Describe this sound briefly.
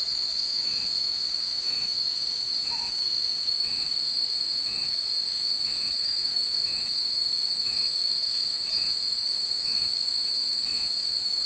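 Hundreds of hanging wind chimes (furin) ringing together in a continuous high shimmer.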